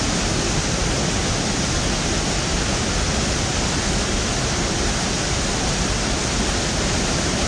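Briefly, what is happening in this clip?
The Rhine Falls at close range: heavy whitewater pouring over rock, a dense, steady rush of falling water that does not change.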